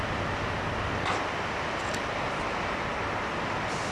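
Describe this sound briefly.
Steady outdoor city noise over a recovery site.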